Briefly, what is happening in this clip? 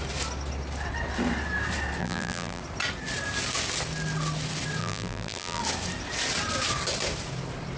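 Chickens clucking several times, mixed with the crinkling of a plastic-wrapped parcel being handled.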